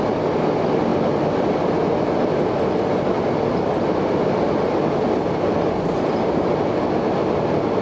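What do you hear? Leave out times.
Interior noise of an Optare Solo midibus: a loud, steady whining drone of the kind enthusiasts call a very loud 'hoover', over engine and running noise.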